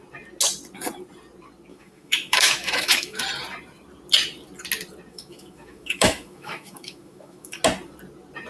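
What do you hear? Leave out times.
Close-up eating sounds of a saucy seafood boil: wet chewing and lip smacking broken by scattered short, sharp clicks.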